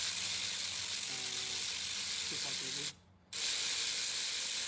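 Cordless electric ratchet running, spinning off the exhaust manifold nuts. It runs for about three seconds, stops briefly, then runs again for about a second and a half.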